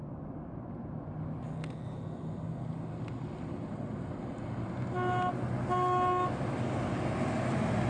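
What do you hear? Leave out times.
1995 GMC Yukon with its 5.7-liter V8 driving past, the engine and tyre noise swelling as it comes near and fading away as it goes.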